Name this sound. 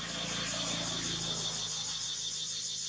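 insects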